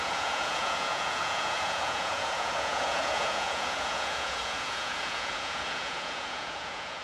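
Freight train of large covered hopper wagons rolling past: a steady, loud rush of steel wheels on rail that begins to fade over the last couple of seconds as the end of the train pulls away.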